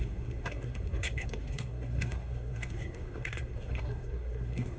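Irregular light clicks and ticks from a precision screwdriver and small screws against the iPhone 8's metal connector cover bracket as the screws are refitted, with a few sharper clicks about a second in and again past three seconds.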